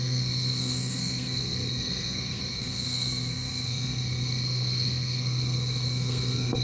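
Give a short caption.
Evening chorus of crickets and other insects: a steady high trill without a break.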